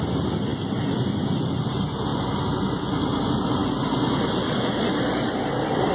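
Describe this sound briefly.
A pulling truck's engine running hard under load, a loud steady roar.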